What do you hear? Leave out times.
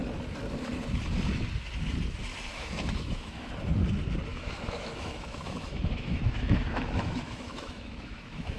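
Wind buffeting the microphone of a camera riding on a mountain bike, over the rolling noise of knobby tyres on dry fallen bamboo leaves and dirt.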